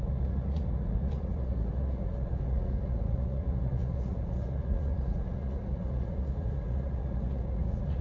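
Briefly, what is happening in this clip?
Boat engine running steadily.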